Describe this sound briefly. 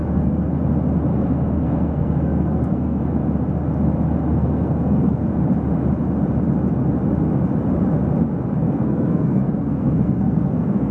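Jet airliner cabin noise in flight, heard beside the window: a steady, loud roar of engines and rushing air, weighted to the low end with a constant low hum, unchanging throughout.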